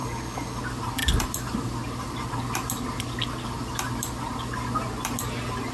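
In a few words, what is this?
clicking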